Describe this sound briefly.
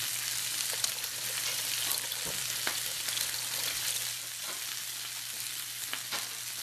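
Steak frying in oil in a nonstick frying pan: a steady sizzle with occasional sharp pops.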